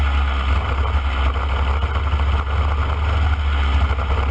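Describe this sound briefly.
IAME X30 125cc two-stroke kart engine heard from on board the kart.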